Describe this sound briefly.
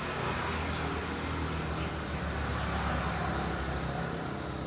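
Road traffic: a motor vehicle passing.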